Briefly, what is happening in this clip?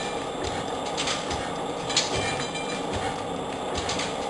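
1898 Furnival hot-tube-ignition gas engine running, belted to a printing press.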